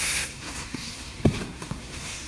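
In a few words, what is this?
spray can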